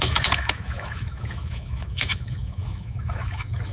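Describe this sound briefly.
Frame poles of a Marchway ultralight folding camping chair clicking into their joints as the chair is assembled: about a dozen sharp, irregular clicks, with soft rustling of the chair's bag between them.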